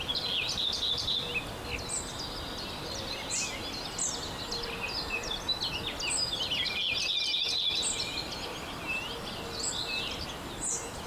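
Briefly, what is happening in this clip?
Several songbirds singing.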